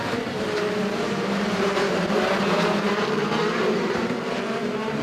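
A pack of BriSCA oval-racing stock cars with their engines running together as a loud, steady drone of several engine notes. The pitch slowly sinks over the first few seconds and then climbs again as the cars accelerate.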